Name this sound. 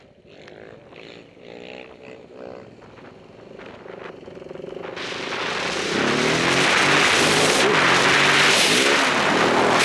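motorcycle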